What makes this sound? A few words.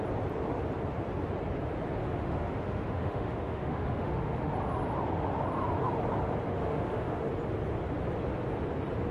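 wind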